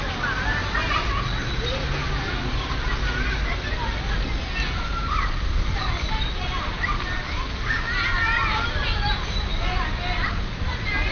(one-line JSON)
{"title": "青年公園, Taipei City - in the Park", "date": "2017-04-28 15:20:00", "description": "in the Park, traffic sound, bird sound, Children's play area", "latitude": "25.03", "longitude": "121.51", "altitude": "17", "timezone": "Asia/Taipei"}